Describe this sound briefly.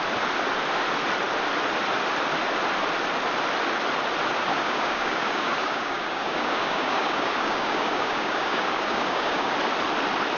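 Fast-running, rocky river rushing over stones.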